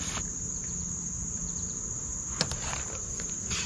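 Steady, unbroken high-pitched drone of insects in summer vegetation, with a couple of faint clicks and a brief rustle near the end.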